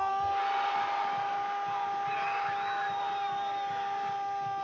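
A football TV commentator's long goal cry: one shouted note held steady for about six seconds, sagging slightly in pitch as his breath runs out near the end.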